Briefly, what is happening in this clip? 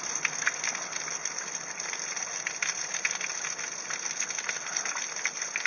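A steady rushing hiss with many fine crackles and ticks running through it.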